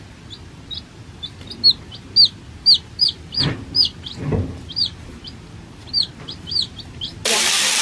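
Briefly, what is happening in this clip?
Baby chicks peeping.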